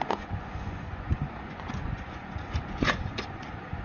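Light clicks and taps of plastic markers being handled and set down on cardboard, the sharpest knock about three seconds in, over a steady low background rumble.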